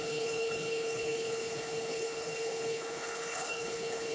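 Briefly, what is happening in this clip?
Wet vac motor running steadily with a loud whine, its hose held to the cylinder's drain-off to draw out the water.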